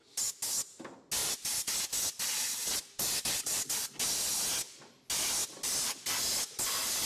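Compressed-air blow gun hissing in a rapid series of short blasts, a few held for about half a second, blowing oil out of an engine's valve gear.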